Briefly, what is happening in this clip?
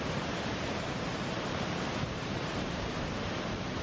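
White water pouring over a small weir or cascade.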